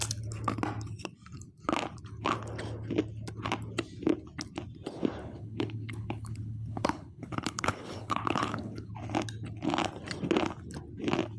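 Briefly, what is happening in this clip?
Repeated sharp crunches and chewing as a person bites pieces off a hard white chalky bar and grinds them between the teeth, close to the microphone.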